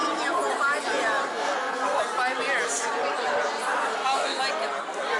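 Speech: close-up talking over the chatter of a crowd in a large hall.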